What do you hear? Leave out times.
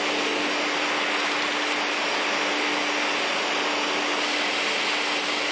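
Industrial panel beam saw running: a steady, even whirring hiss with a constant hum underneath and no distinct separate events.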